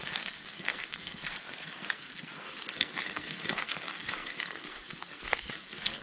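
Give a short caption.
Footsteps crunching on a gravel path at a walking pace.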